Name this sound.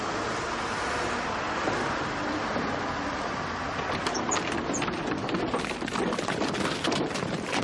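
vehicle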